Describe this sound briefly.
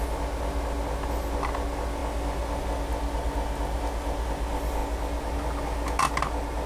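Runs of rapid scratching strokes from a small tool worked across the solder balls of a reballed phone CPU chip, over a steady hum, with a few sharp clicks in between.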